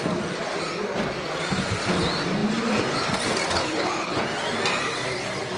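Several 1/10 electric 4WD RC buggies racing on a carpet track: the electric motors whine, rising and falling in pitch as the cars accelerate and brake, over tyre noise, with a few sharp clicks of cars landing off jumps or knocking the track boards.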